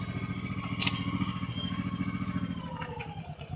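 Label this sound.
motorcycle engine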